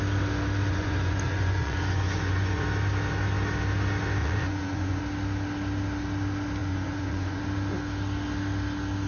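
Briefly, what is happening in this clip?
Steady machine hum.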